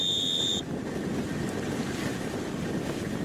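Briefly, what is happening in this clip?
Wind buffeting the microphone over the rush of water from a boat under way at sea.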